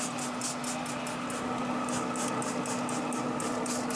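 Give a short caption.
Trigger spray bottle spritzing.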